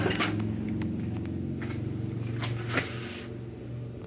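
A steady low hum, with faint rubbing and a few soft clicks scattered through it.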